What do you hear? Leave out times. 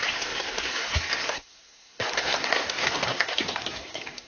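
Large audience applauding.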